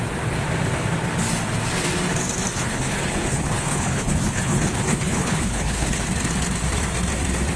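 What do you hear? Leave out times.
A diesel-hauled passenger train running, heard from aboard one of its coaches: a steady rumble of wheels and engine.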